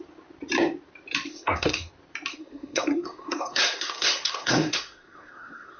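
Clicks and knocks of a long-neck lighter and gas stove knob as a burner is lit under a steamer pot, with a quick run of clicks about three and a half seconds in; the gas flame then catches with a steady hiss.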